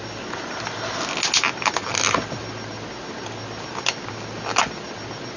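Small paper pieces being handled by hand: a cluster of crisp crinkles and clicks about a second in, then two single sharp ticks a little past the middle.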